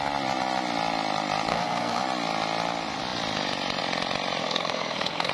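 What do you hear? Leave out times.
Stihl MS 381 two-stroke chainsaw running steadily without cutting.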